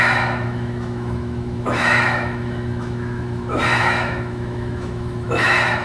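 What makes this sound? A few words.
breathing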